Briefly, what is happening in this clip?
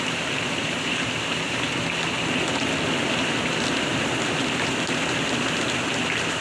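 Heavy rain falling steadily: a continuous hiss with scattered sharper drop ticks.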